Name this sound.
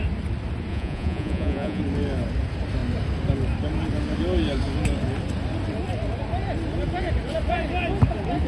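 players shouting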